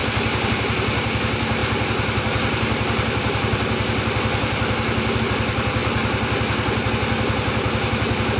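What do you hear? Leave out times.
Sawmill band saw running steadily while a plank of albasia wood is fed through the blade. It makes a continuous machine drone with a fine rapid pulse and a high steady whine.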